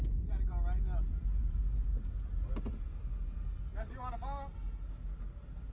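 Steady low rumble inside a passenger van's cabin, with brief snatches of people's voices about half a second in and again around three and a half seconds in.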